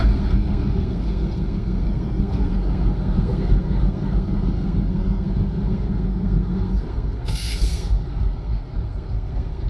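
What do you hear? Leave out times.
Twin ALCO WDG3A diesel locomotives running with a heavy, steady engine drone and a low hum, fading slowly as they draw away.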